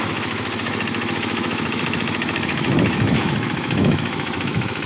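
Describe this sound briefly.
Diesel engine of a small self-propelled wheat reaper-binder running steadily with a fast, even beat as the machine cuts wheat at ground level and ties it into sheaves.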